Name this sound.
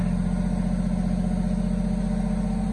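lift engine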